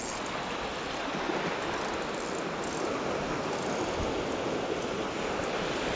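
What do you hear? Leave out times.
Sea surf washing and breaking against a rocky shore in steady, swelling waves, with wind buffeting the microphone.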